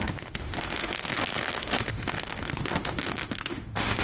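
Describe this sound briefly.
Granola bag crinkling and rustling in the hands as granola is shaken out into a bowl.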